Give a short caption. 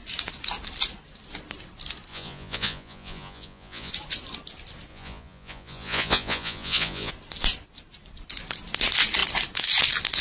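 Clear plastic lollipop wrapper being peeled and crinkled by hand.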